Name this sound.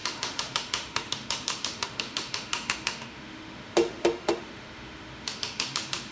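ratchet wrench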